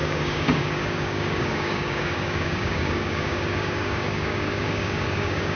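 Steady whirring of a fan with a low hum under it, and a small click just under a second in.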